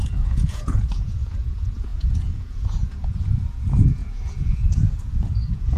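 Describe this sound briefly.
Footsteps on a dirt path as people walk, over a strong, uneven low rumble and scattered light clicks.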